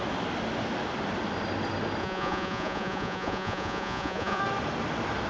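Steady city traffic noise, an even rumble and hiss of passing road vehicles, with a brief high tone about four and a half seconds in.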